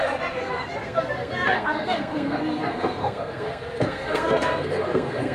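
Many people chattering at once in a large dining hall, overlapping voices with no single speaker standing out. One sharp knock cuts through about three and a half seconds in.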